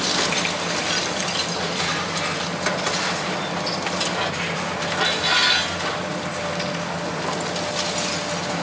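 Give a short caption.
Demolition excavator's hydraulic crusher jaws chewing through reinforced-concrete balcony slabs: irregular crunching and cracking of concrete and rubble falling, over the steady drone of the excavator's diesel engine.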